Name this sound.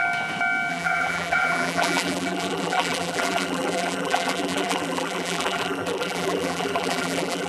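train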